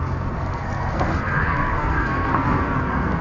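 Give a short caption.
Vehicles crossing a road bridge, their tyre noise swelling and fading as each one passes, over a low steady hum.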